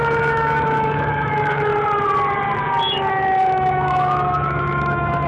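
Fire engine siren wailing, its pitch rising and falling every couple of seconds, over a second siren tone that slowly falls in pitch, with the truck's engine running underneath.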